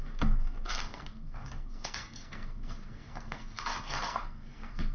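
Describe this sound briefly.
Hockey card pack wrappers being torn open and crinkled by hand, in irregular crackling bursts, with cards slid and shuffled between them.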